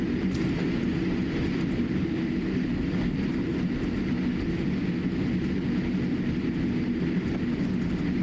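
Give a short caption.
Steady cabin hum of a Boeing 787-8 airliner taxiing, its engines at low power with a constant low drone and a light hiss over it.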